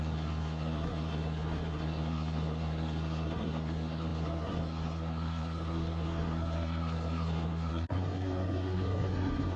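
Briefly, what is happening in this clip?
Diesel engine of a 260 Brockway truck running on the road, heard through its twin vertical exhaust stacks.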